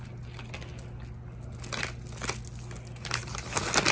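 Clear plastic jewelry bag crinkling as it is handled: a few crackles around two seconds in, then more continuous crinkling near the end.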